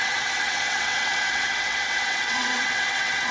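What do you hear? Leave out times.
Homemade CNC mill's spindle running steadily with a high whine as an end mill drills into an aluminium block.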